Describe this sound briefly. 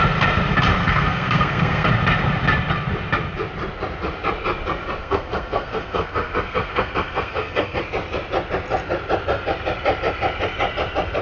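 LSWR T9 4-4-0 steam locomotive working a train of coaches.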